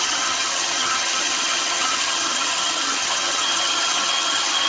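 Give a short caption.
Electric drill spinning the crankshaft of a rebuilt 3.0L V6 to try to prime its oil pump.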